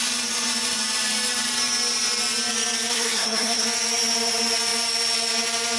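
Multirotor drone's propellers running with a steady high hum, fading out at the very end.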